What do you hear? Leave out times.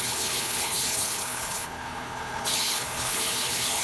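High-pressure water jet from a trigger spray gun hitting the aluminium fins of an air conditioner's indoor unit, a steady loud hiss, as the tar-stained coil is washed.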